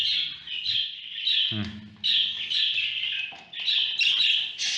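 Budgerigar chicks giving harsh, raspy calls over and over, about three a second, with a short break near two seconds in.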